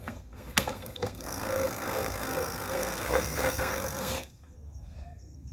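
Bicycle freewheel on the trike's front wheel hub clicking as the wheel spins free of the pedal. A few separate clicks come first, then a fast, even ratcheting buzz for about three seconds that cuts off abruptly.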